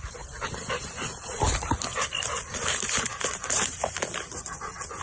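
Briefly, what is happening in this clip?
A retriever panting in a run of short, quick breaths.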